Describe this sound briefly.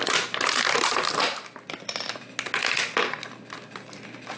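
Action-figure packaging crinkling and rustling as it is handled, in two spells.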